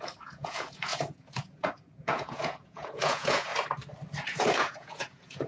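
Cardboard hobby box and its foil-wrapped trading-card packs being handled: an irregular string of rustles, scrapes and light knocks as the box is opened and the packs lifted out and set down.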